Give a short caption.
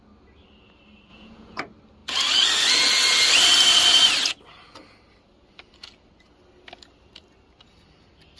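Cordless drill running a screw-extractor bit in several bursts.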